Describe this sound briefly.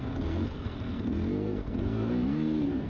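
Enduro dirt bike engine under race load, its revs climbing and dropping over and over as the throttle is worked, over steady wind and ground noise.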